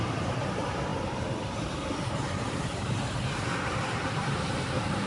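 Metro single-disc rotary floor machine running steadily, its motor humming and its rotary bristle brush scrubbing foamy shampoo into wet carpet.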